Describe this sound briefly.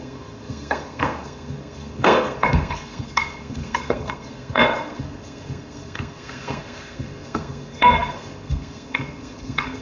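Wooden rolling pin working shortcrust pastry on a granite worktop: irregular clacks and knocks as the pin is rolled, lifted and set back down on the stone, with a few louder knocks among them.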